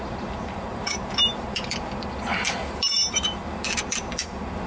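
Small steel parts clinking and tapping: the straightened steel washer and its fastener being fitted back onto the golf ball cannon's piston bolt by hand. It is a scattered series of sharp metallic clicks, a few with a brief ringing, busiest about three to four and a half seconds in.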